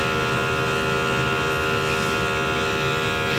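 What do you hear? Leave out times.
Steady electrical hum and buzz made of several fixed tones, even throughout.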